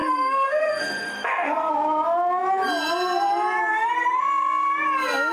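Several dogs howling together from a television, long overlapping howls that glide up and down in pitch, with a short break and a fresh start about a second in.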